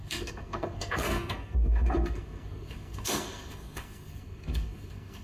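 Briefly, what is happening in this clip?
A Yale rim night latch being worked by hand, giving a string of sharp metal clicks.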